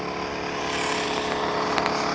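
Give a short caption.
Handheld engine-powered earth drill running at high, steady revs while boring into frozen ground.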